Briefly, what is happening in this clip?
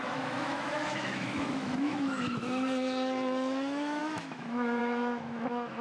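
Audi S1 race car engine working hard at high revs as the car climbs past.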